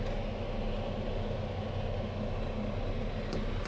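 Diesel engine of a large semi-trailer truck running close by, a steady low rumble heard from inside a van. Two sharp clicks near the end.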